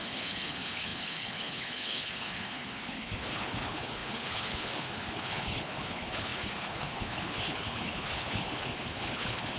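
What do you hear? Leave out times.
Automatic wire mesh welding machine running: a steady industrial din with hiss and a thin high whine held through much of it, with faint irregular knocks.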